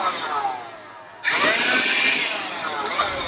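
Black & Decker Dustbuster NVB115JM 3.6 V cordless handheld vacuum running with a high whine. About half a second in it is switched off and winds down with a falling pitch. About one and a half seconds in it is switched on again with a rising whine, and it begins to wind down again near the end.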